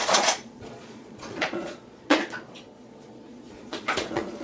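Kitchen handling sounds: four short knocks and rustles, like cupboards and dishes being moved.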